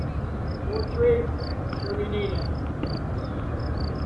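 Steady rhythmic high-pitched chirping, like a cricket, in short pulses often paired, a few a second, over a low outdoor background. A brief distant voice calls out about a second in and again about two seconds in.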